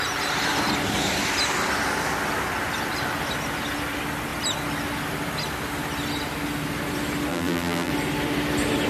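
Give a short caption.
Diesel-electric locomotive hauling a coal train, its engine a steady hum that grows steadily louder as the train approaches. Small birds chirp now and then in the background.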